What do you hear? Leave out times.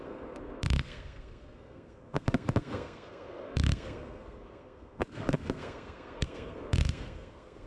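Fireworks display: aerial shells firing and bursting in sharp bangs, some single and some in quick volleys of several, over a constant noisy background.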